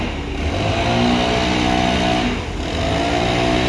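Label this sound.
washing machine motor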